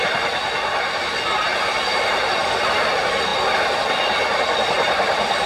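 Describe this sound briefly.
A long freight train of bogie tank wagons rolling past close by, its wheels and running gear making a loud, steady rumble with several high steady ringing tones.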